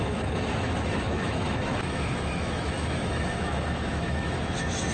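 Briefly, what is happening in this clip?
Factory machinery running steadily.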